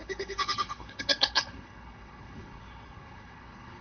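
Goat bleating twice, quavering calls in the first second and a half, the second one louder.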